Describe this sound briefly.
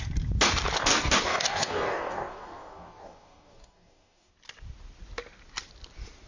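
A quick string of gunshots.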